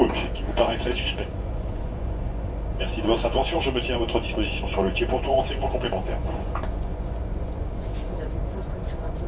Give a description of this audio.
Taking the train from Paris to Le Havre. The neighbours are playing cards.